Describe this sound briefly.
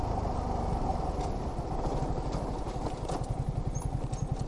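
Yamaha sport motorcycle engine running as the bike rolls along.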